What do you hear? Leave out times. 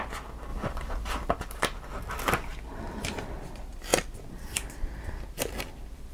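Paper stickers being handled, peeled and pressed onto a planner page by hand.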